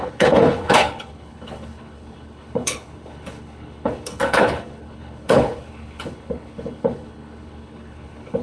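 Light fixture's cover plate and metal housing being handled and set down, giving a string of irregular knocks and rattles, the loudest about half a second in.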